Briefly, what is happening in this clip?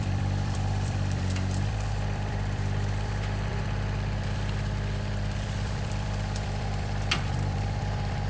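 Alstor 834 mini forwarder's three-cylinder diesel running steadily while its hydraulic crane lifts a grapple load of birch branches.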